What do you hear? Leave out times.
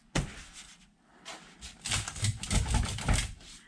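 Black steel stove pipe and an adjustable elbow being handled and fitted together, with metal scraping and rubbing and irregular knocks.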